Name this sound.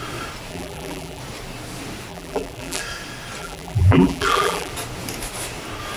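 humming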